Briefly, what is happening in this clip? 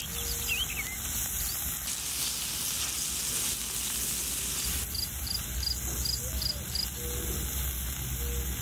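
Mantis shrimp sizzling on a hot stone slab: a steady crackling hiss that shifts in character at several cuts.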